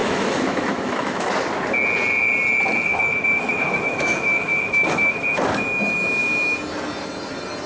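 Copenhagen S-train doors closing: one steady high warning tone lasting about five seconds, with a knock as the sliding doors shut near its end. Near the end the train's electric motors begin to whine as it starts to move.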